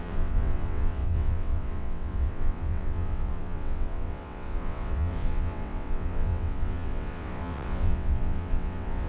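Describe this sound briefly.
Boeing 767-300ER's twin turbofan jet engines at takeoff thrust through the takeoff roll and lift-off.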